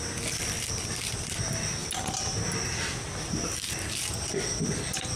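Scattered light clicks and crisp snips as banana-flower florets are cut by hand against the edge of a boti, a fixed curved blade.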